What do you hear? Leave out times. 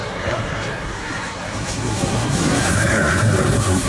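Electric brushless motor and propeller of a HobbyKing Moray mini pylon racer running on a 4-cell LiPo, a high whine that swells and fades as it makes fast passes.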